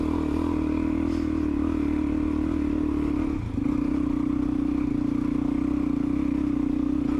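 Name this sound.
motorcycle engine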